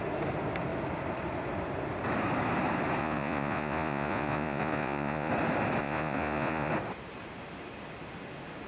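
Steady rushing roar of the Yellowstone River and its Lower Falls in the canyon below. It is louder from about two seconds in to about seven seconds in, with abrupt steps at each change. A brief click comes near the end.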